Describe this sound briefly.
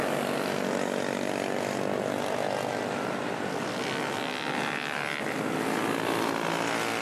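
Small motorcycle engine running hard at racing speed, its note rising and falling as it revs through corners and straights.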